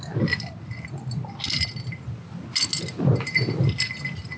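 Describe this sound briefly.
Ice cubes clinking against a drinking glass as it is tipped and lowered, a few sharp clinks with a short ring.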